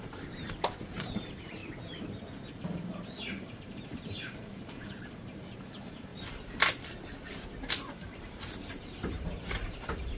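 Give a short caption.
Chickens clucking faintly.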